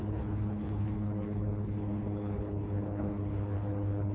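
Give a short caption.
Steady droning hum of a Cessna turboprop's propellers flying overhead, one low even pitch with higher overtones and no change in pitch.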